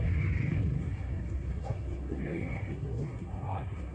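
Voices talking in the background, away from the microphone, over a low rumble that fades about a second in.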